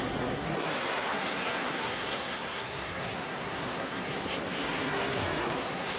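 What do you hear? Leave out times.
Ocean surf.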